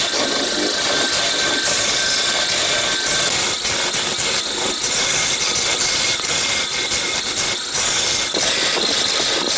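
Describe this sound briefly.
A long-handled turning tool cutting into a large red-wood log spinning on a wood lathe: a steady scraping hiss peppered with rapid ticks of flying chips, with a thin high tone running along with it.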